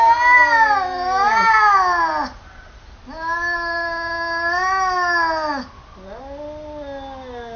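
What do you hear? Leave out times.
Two domestic cats in a face-off caterwauling: long, drawn-out, wavering yowls one after another, four in all.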